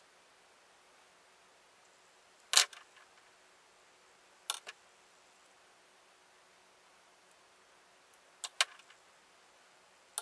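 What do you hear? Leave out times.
Light, sharp clicks and taps of a small screwdriver working on a plastic servo case as its screws are driven in, coming in five short spaced clusters.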